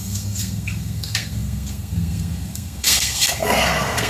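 Aluminium-foil-covered flan tin being set into a plastic steamer basket: a brief crinkle of foil and light clicks about three seconds in, over a low steady hum.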